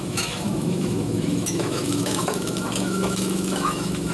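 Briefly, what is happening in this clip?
Food frying and sizzling in a pan.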